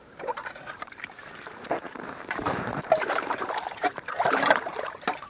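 A shovel scooping and scraping wet slush, ice chips and reed stubble out of a hole cut through marsh ice, in irregular crunching strokes that grow busier and louder in the second half.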